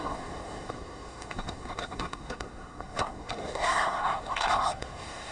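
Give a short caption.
Scattered light knocks, clinks and scrapes of gear being handled.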